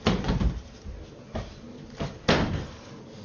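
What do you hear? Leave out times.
Aikido breakfalls and footwork on tatami during a demonstration: a series of sudden thumps and slaps as bodies hit the mat and feet strike it.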